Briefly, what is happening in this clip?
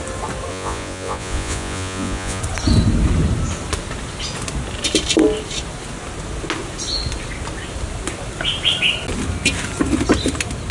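Backyard ambience of birds chirping and chickens, broken by a few sharp knocks.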